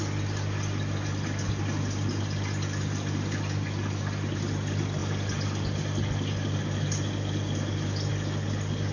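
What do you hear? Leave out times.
Aquarium water bubbling and splashing from the tank's aerator, over a steady low hum from the pump.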